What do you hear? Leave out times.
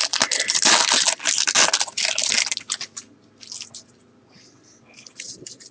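Foil wrapper of a 1997 Topps baseball card pack crinkling and tearing as it is pulled open by hand. There are two long spells of loud crinkling.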